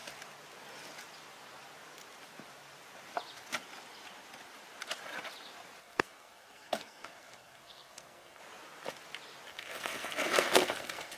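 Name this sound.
wood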